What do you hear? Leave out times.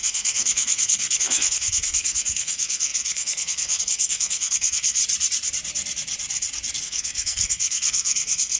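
Hand-sanding a steel knife blade with a folded sheet of dark sandpaper.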